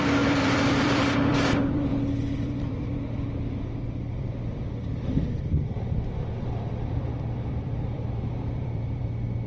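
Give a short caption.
Vacuum truck running, its large suction hose drawing water and debris out of a CDS stormwater separator vault, with a steady low drone.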